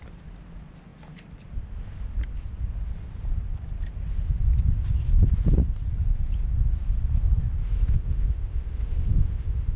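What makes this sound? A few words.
wind noise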